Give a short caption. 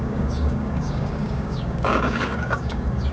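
Small birds chirping faintly in the background over a low steady hum, while a metal ladle scrapes and clinks in a clay pot as broth is served.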